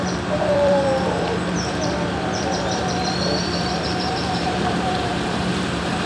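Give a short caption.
Birds calling: short high chirps and a quick run of notes.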